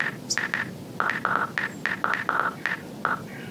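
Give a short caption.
Smartphone keyboard clicks as a search is typed.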